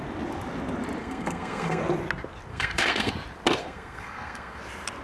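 Skateboard on concrete: a rough rolling rumble, then a handful of sharp clacks, the loudest two about three and almost four seconds in.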